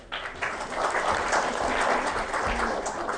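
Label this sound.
applause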